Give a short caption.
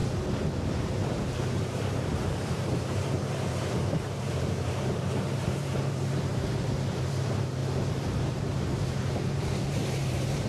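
Yamaha 250 SHO V6 four-stroke outboard driving a bay boat at cruising speed, about 25 mph, with the hull running through light chop and wind on the microphone.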